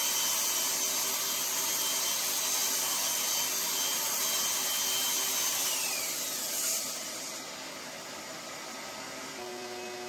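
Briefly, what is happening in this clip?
Electric power tool sanding plaster, a steady vacuum-like whine.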